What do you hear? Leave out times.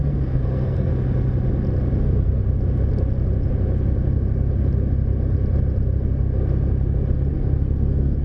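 Car engine and road noise heard from inside the cabin while driving.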